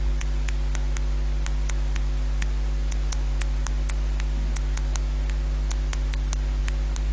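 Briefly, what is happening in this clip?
Fingernails tapping out a text on an LG touch-screen phone's glass.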